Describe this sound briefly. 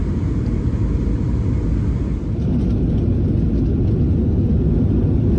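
Jet airliner cabin noise on the descent.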